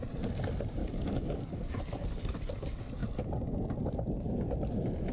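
Hard wheels rolling fast over a concrete path, a loud, steady, rough rumble with scattered clicks, mixed with wind buffeting the microphone.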